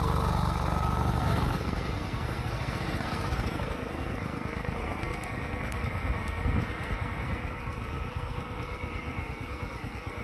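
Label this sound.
auto-rickshaw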